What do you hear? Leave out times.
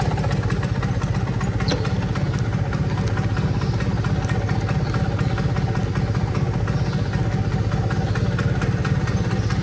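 Vespa scooter running steadily while being ridden on the road.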